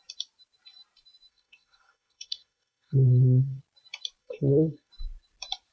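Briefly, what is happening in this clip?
Computer mouse clicking: about a dozen short single clicks at irregular intervals, some in quick pairs, as edges and dialog fields are selected in the CAD program.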